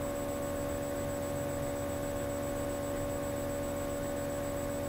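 Steady electrical hum with a few constant tones over faint hiss: quiet room tone of a sound system, with nothing else happening.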